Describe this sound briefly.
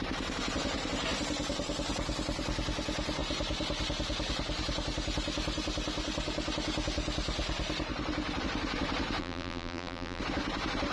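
Engine driving a portable circular sawmill runs steadily with an even pulsing beat.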